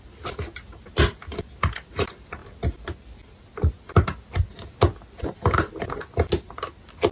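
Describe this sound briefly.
Plastic Lego bricks clicking and snapping together as they are pressed into place, with light rustling of pieces between the irregular sharp clicks and a couple of brief silent gaps.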